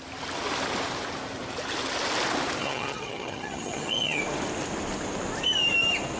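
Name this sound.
waves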